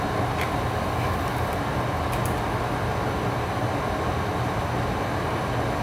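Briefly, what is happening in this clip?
Steady hum of a wall-mounted air conditioner running, even and unchanging, with a few faint clicks.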